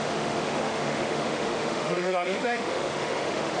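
Steady, loud mechanical noise with a constant low hum, like machinery or ventilation running in a workshop. A brief voice is heard about two and a half seconds in.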